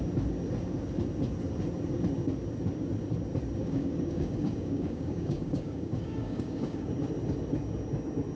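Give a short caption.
Train running at speed, heard from on board: a steady rumble of wheels on rails with frequent sharp clickety-clack over the rail joints.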